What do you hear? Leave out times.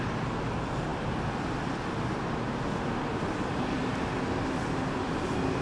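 Steady rumble of road traffic.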